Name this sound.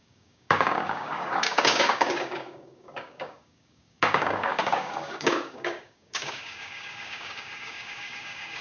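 bowling alley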